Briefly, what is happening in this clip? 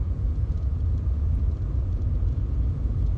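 Steady low rumble of a car driving, road and engine noise, with a few brief knocks along the way.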